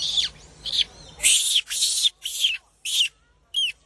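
A young macaque giving a rapid series of short, high-pitched arching calls, about two a second.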